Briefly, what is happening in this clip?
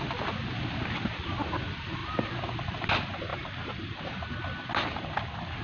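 Bolo knife chopping into a bamboo shoot on a wooden block.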